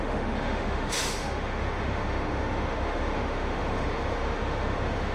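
Heavy vehicle engine running steadily with a low, even rumble, with one short, sharp hiss of released air about a second in, like an air brake.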